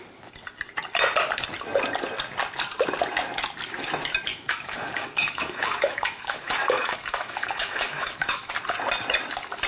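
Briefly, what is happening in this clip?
Fork beating raw eggs in a glass bowl: a few light taps.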